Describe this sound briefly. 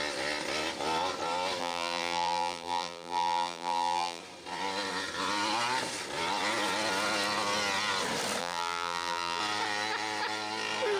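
The 49cc two-stroke reed-valve engine of a 1/5-scale RC monster truck running at changing throttle, revving up and down as the truck is driven.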